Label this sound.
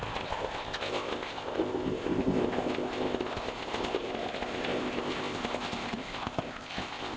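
water splashing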